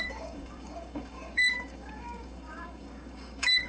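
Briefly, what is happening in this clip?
Oven control panel's touch keypad beeping as the bake temperature 425 is entered and Start is pressed.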